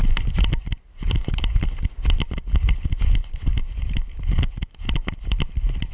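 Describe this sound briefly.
Dog running through snow with a camera strapped to its back: rapid knocks and clicks from its strides and jostling collar hardware over a low rumble of rubbing and wind on the camera housing.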